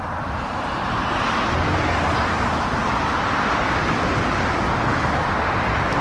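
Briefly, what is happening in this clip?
Road traffic: a steady rush of passing vehicles with a low engine hum underneath, swelling and easing off a few times.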